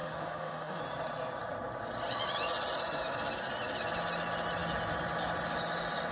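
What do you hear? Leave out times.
Electric motor of a radio-controlled amphibious vehicle running at a steady whine as it drives through water.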